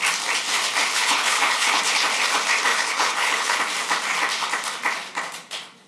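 Audience applauding, a dense patter of many hands clapping that starts at once and dies away near the end.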